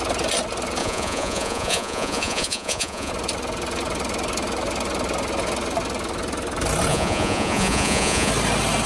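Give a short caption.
Mahindra 475 DI tractor's diesel engine running steadily at idle.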